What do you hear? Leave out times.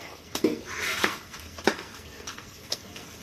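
Heavy butcher's cleaver chopping goat meat and bone on a wooden chopping stump.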